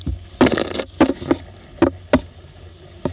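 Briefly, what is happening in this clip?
Laser dinghy's hull slapping and banging through wind-driven chop, with irregular sharp knocks and water hissing along the hull under steady wind rumble.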